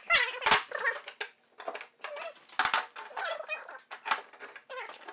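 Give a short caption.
A dog whining and yelping in high, wavering cries.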